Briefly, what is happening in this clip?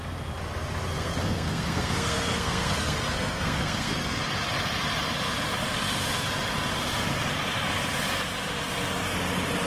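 Heavy tipper dump truck's diesel engine running steadily while it manoeuvres.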